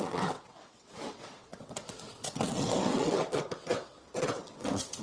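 Utility knife slicing through the woven backing of a carpet, a rasping scrape in a few runs, with the stiff carpet being handled and a few sharp clicks near the end.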